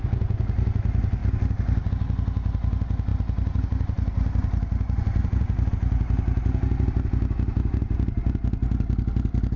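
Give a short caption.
2008 Hyosung Comet GT650's V-twin engine idling steadily, heard through an aftermarket slip-on silencer.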